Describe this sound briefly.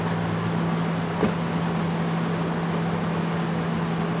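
Fisher & Paykel AquaSmart top-load washing machine in its spin: the tub and clothes gathering speed, with a steady motor hum and the rush of the spinning tub.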